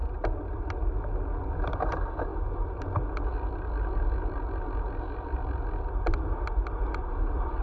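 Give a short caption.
Steady rush of wind and road noise from travelling along an asphalt road, with scattered light clicks and rattles.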